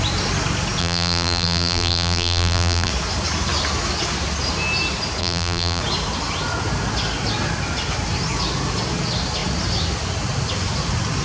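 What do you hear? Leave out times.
Outdoor ambience: a steady low background rumble with small birds chirping in short scattered bursts, a few brief single whistled notes among them.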